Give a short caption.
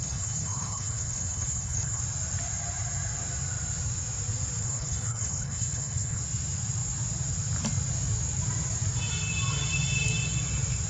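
Insects' steady high-pitched drone over a low, even rumble.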